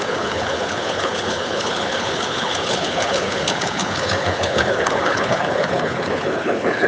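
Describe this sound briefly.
Small G-scale model train wagons rolling along garden track, a steady rattle and clicking of plastic wagons and wheels on rail, heard close up from a camera riding on the train.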